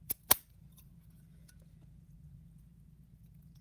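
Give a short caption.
Metal blade cutting through lumps of putty and knocking on a wooden board.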